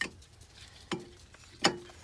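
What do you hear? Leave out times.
Scattered sharp clicks and knocks from a threaded steel pier jack being tightened by hand up against a 2x4 block and crowbar under a mobile home's frame.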